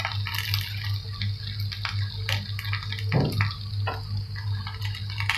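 Wet spinach leaves sizzling in hot oil in a kadai, with irregular crackles and pops as the water on the leaves meets the oil. A steady low hum runs underneath.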